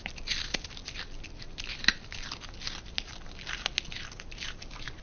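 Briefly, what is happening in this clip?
White Pomeranian crunching and chewing a piece of carrot: a quick, irregular run of crisp crunches.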